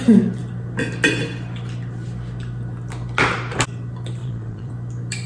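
A few light clicks and knocks of dishes and wine glasses at the table, the loudest a sharp glass clink about three seconds in as two wine glasses are raised together. A steady low hum runs underneath.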